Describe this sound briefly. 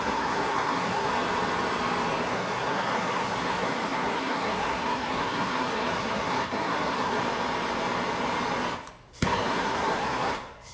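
Handheld gas blowtorch flame hissing steadily while heating a copper pipe joint for soldering.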